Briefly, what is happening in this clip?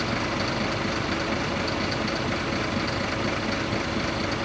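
Scania R400 truck's engine running steadily while its Hiab loader crane's hydraulics extend the boom, a constant hum with a few steady tones.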